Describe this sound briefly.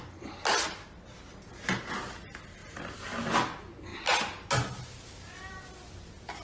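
A steel drywall taping knife clacking and scraping while joint compound is skim-coated onto a ceiling.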